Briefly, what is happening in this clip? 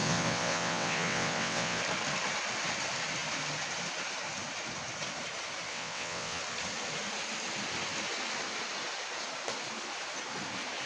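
Motorised Lego train running on plastic Lego track, a steady whirring noise of its motor and wheels that grows louder as it passes close and eases as it moves away, several times over.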